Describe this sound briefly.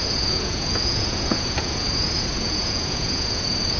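An insect chorus of crickets trilling without a break in one high band.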